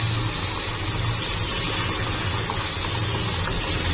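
Battered potato pakoras deep-frying in hot oil in a steel pan: a steady, fairly quiet sizzle and bubbling, with a few faint crackles as a fresh coated slice goes into the oil.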